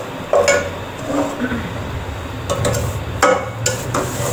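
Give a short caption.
Wooden spatula stirring fine vermicelli in a metal pot, scraping and knocking against the pot in irregular strokes.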